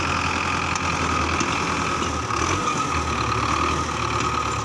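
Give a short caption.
Belarus 510 tractor's diesel engine running steadily as its front loader works.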